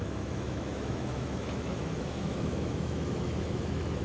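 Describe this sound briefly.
Cummins turbo-diesel of a RAM 2500 idling steadily through an aftermarket plug-and-play exhaust diffuser with a 6-inch tip: a low, even rumble.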